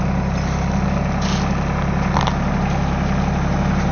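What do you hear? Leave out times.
New Holland TC33D compact tractor's three-cylinder diesel engine running steadily.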